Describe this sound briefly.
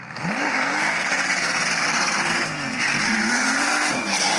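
Drift car sliding sideways with its tyres screeching continuously. Its engine revs rise and fall several times under the throttle.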